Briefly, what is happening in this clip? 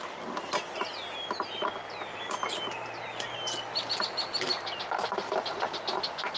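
Scattered sharp clicks and knocks as a strap and its buckle are worked loose from a wooden hive box, with birds chirping and trilling in the background.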